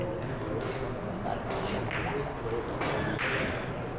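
Murmur of voices in a billiards hall, with two sharp clicks of carom billiard balls striking, the second and louder one near the end.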